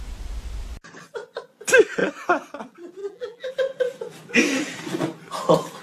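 A person laughing and giggling in short breathy peals, after about a second of low steady hum.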